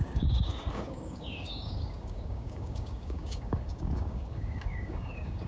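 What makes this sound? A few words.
bird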